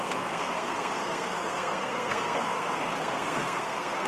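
Steady rushing of running and splashing water, the constant din of an indoor waterpark.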